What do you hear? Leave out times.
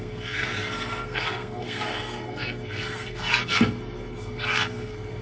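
Marker pen drawing straight lines on a white-painted board: about a dozen short, scratchy strokes, one after another.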